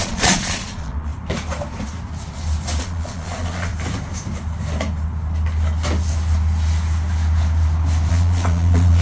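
Cardboard shipping box being opened by hand: tape peeled off and flaps pulled back and handled, with one sharp snap about half a second in. Under it runs a low steady hum that grows louder.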